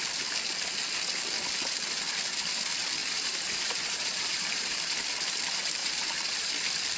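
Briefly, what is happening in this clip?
Small spring cascade splashing over mossy rock into a shallow pool: a loud, steady rushing splash.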